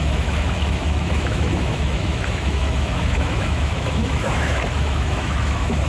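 Steady rushing of water in a sea lion pool over a low rumble, with a brief louder hiss about four and a half seconds in.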